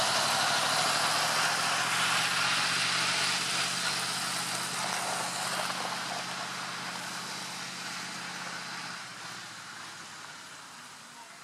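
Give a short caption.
A Geräteträger (tool-carrier tractor) towing a two-axle trailer drives past with its engine running steadily.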